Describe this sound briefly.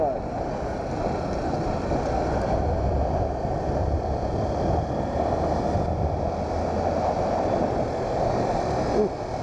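Motorcycle riding along a street, heard from the bike: a steady low engine note under heavy wind rush on the microphone.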